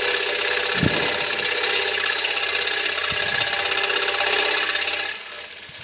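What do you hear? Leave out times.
Scroll saw running, its blade stroking rapidly up and down through a small block of wood, with a steady fast chatter.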